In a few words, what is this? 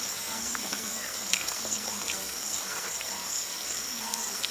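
insects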